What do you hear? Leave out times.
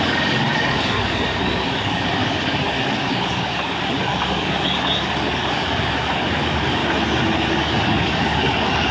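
Steady heavy rumble of passing vehicles.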